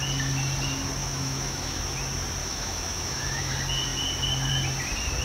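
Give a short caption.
Daytime garden ambience: a steady high insect drone with scattered short bird chirps and calls throughout, over a faint low hum that comes and goes.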